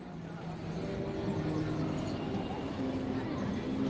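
City street traffic: motor vehicles, including a bus, running past with a steady hum and no single loud event.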